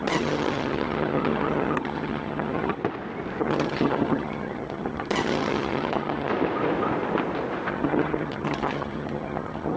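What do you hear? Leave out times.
Fireworks going off all over a city at once: a steady crackle with frequent loud bangs, each trailing off as it echoes.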